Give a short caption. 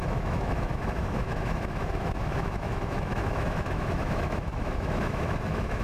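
Inside the cabin of a 2016 Mazda MX-5 Club, its 2.0-litre four-cylinder engine running hard at track speed, the pitch wavering as the car speeds up and slows for corners, over a steady low road and tyre rumble.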